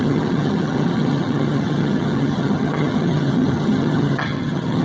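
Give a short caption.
A steady fan-like hum.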